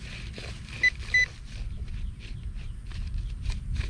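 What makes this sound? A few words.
metal detector pinpointer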